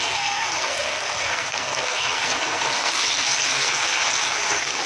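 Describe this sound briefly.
Marinated chicken 65 pieces deep-frying in hot oil in a kadai, a steady sizzle with fine crackling.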